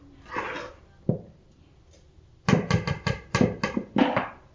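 Wire whisk beating thick carrot-cake batter in a plastic bowl. A stroke and a click come early, then a short lull, then a run of quick strokes at about five a second.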